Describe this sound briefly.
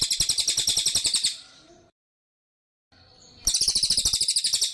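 High, fast rattling trills from a songbird on a cililin-versus-kapas-tembak bird-training (masteran) recording. There are four bursts.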